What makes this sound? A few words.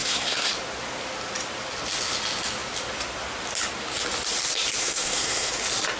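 adhesive tape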